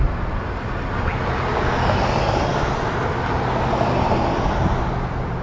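A car passing on the road, its noise swelling and fading over a few seconds, over a steady low wind rumble on the microphone while riding.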